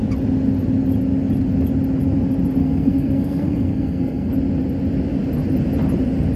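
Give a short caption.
Hyundai hydraulic excavator's diesel engine running steadily with a constant low tone, as the bucket digs into a dirt bank. Scattered short knocks and clicks come through as the bucket teeth strike soil and stones.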